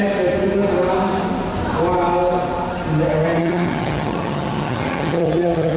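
Players' voices calling out in long, drawn-out shouts that echo around a large sports hall, with dodgeballs bouncing on the court floor.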